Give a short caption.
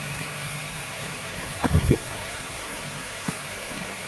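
Steady electrical mains hum with many overtones. A few brief low thumps stand out.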